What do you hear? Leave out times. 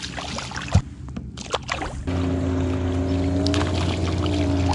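A boat engine running steadily, heard across open water.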